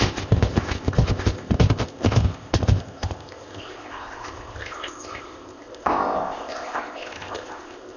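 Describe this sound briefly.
Foley.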